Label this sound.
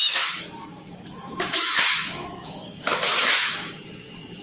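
cordless drill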